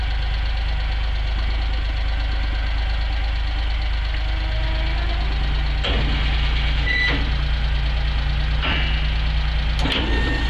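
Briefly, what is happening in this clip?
1993 Suzuki mini truck's three-cylinder engine idling under the steady whine of the dump box's lift pump.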